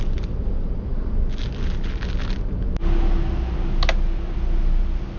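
A plastic-wrapped towel crinkling in the hand in short bursts over the steady low rumble of a ferry's engines. After a cut the engine rumble goes on, with a faint steady hum and a short beep about four seconds in.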